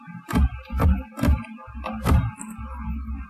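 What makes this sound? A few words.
computer mouse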